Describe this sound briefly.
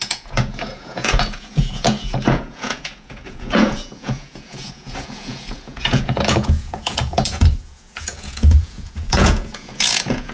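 Irregular metal clicks and knocks of a wrench working on the flywheel nut of a Poulan 3400 chainsaw.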